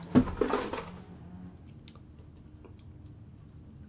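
A thump about a third of a second in as the wooden amp cabinet is shifted on a wooden chair, then a few faint light clicks and knocks as it is handled.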